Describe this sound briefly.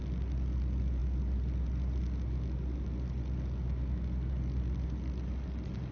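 Stick (shielded metal arc) welding along a steel seam: the electrode's arc hissing and crackling steadily, over a loud, steady low hum that breaks off briefly a few times.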